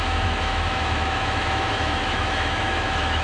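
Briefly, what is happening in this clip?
Detroit Diesel 8V-71N two-stroke V8 diesel held at raised speed.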